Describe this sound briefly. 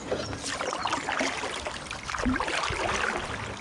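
Kayak paddle strokes splashing and dripping in calm river water, with water slapping against the hull.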